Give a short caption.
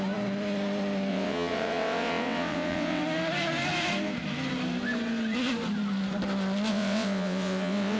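Autocross race cars' engines running hard on a dirt track, their note climbing and dropping again and again as they accelerate and lift for the bends.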